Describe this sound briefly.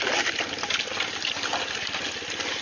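Gold Fox trommel running: rocks clatter and knock as they tumble through the spinning drum and drop out, over splashing wash water and the steady running of a small engine.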